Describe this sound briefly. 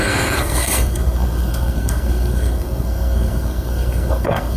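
Pick and tension wrench working the pins of a Medeco lock cylinder held in a vise: faint, irregular small metal clicks and ticks.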